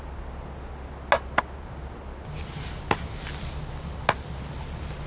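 Slow footsteps on a hard floor: sharp taps about a second apart, the loudest a double tap about a second in. A faint rustle, like a paper bag being handled, comes in the middle.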